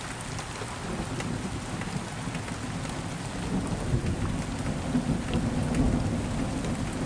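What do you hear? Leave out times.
Steady rain falling.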